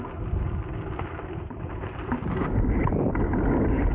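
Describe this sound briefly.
Dirt jump bike riding down a dirt trail: tyres rumbling over packed dirt, with many short knocks and rattles from the bike over bumps.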